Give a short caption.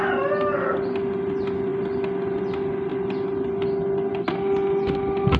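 Canon PIXMA G2010 inkjet printer running a copy job.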